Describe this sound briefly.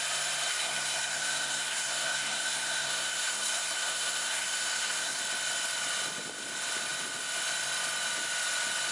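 Toyota Camry 2.2-litre four-cylinder engine idling steadily with its oil filler cap open, a steady high whine running over it. The owner is checking for blow-by at the filler and feels no air coming out, which he takes as a sign that the piston rings are not worn out.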